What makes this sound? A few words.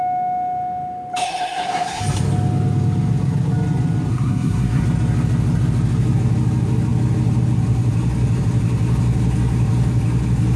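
truck engine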